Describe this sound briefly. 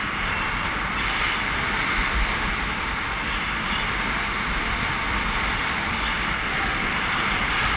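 Steady rushing hiss of alpine skis sliding over packed snow, mixed with wind buffeting the action camera's microphone during a downhill run.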